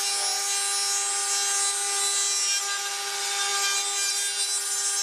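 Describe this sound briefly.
Plunge router with a straight bit running at a steady speed with a constant whine, cutting into a board through a dovetail-jig template. The hiss of the cut swells and drops in several stretches as the router moves from slot to slot.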